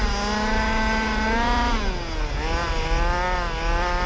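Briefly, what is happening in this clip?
Onboard sound of a racing RC car's motor.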